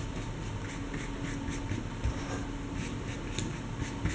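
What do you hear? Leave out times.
Large flat paintbrush brushing wet watercolour across paper: a run of faint, soft scratchy strokes.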